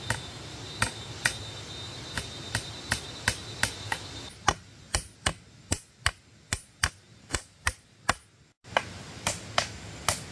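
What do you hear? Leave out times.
Hammer knocking on bamboo.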